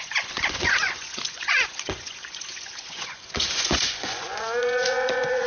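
Forest soundscape: a few short bird-like chirps and sharp cracks, then near the end a large animal's long, steady lowing call held for over a second.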